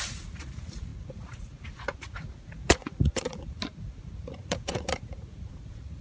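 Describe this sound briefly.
Rustling and crunching in cut, dry bamboo grass, as from footsteps and handling, with scattered sharp clicks and crackles.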